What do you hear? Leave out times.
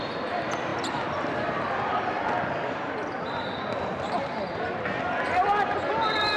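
Basketball game ambience in a large hall: a steady babble of many voices from players and spectators, with a basketball dribbling on the court.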